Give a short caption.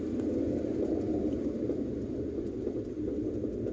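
Car driving on a winding paved road, heard from inside the cabin: a steady rumble of engine and tyres on the road.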